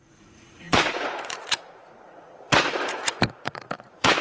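Three shotgun blasts about a second and a half apart, each trailing off in a fading echo with a few smaller sharp cracks after it.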